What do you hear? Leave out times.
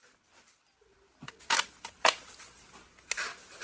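Hand tools being handled.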